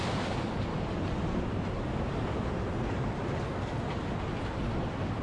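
Ocean surf washing over a rock shelf, a steady rushing of water with wind buffeting the microphone.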